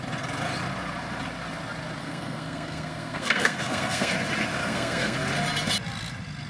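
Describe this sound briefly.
Kubota M7040SU tractor's four-cylinder diesel engine running steadily while pulling a disc plough through dry field soil.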